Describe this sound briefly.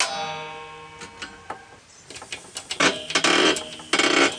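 Metal clicks, knocks and scraping as bearings and a gear are pressed back onto a mitre saw's armature shaft in a shop press.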